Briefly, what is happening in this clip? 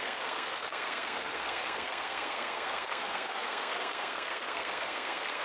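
Hot spring water pouring from pipes into a soaking tub: a steady rush and splash of running water.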